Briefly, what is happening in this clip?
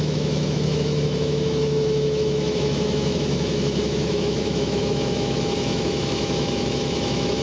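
Mercedes O405N city bus under way, heard from inside the cabin: the OM447h six-cylinder diesel's steady drone with a high whine from the ZF 5HP-500 automatic gearbox. The whine holds a nearly steady pitch, wavering slightly.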